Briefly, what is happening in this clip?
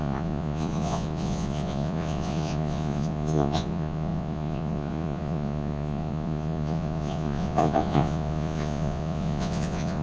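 Light handling clicks and taps, as of small hard objects being moved and set down, over a steady low hum.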